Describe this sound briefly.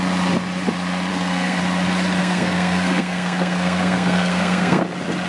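Massey Ferguson 1200 tractor's six-cylinder diesel engine running steadily under load while pulling a plough. It grows gradually louder as the tractor approaches.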